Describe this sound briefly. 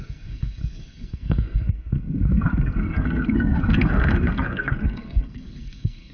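Scuba diver's breathing through a regulator, recorded underwater.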